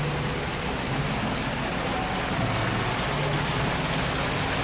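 Water splashing and cascading steadily into the canal from a small waterfall in the rockwork, a little louder in the second half, with a low hum that comes and goes underneath.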